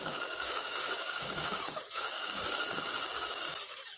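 Electric hand mixer with a wire whisk attachment running steadily, beating a creamed batter in a stainless steel pot. It dips briefly about two seconds in and switches off near the end.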